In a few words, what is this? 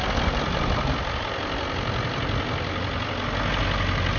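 diesel engine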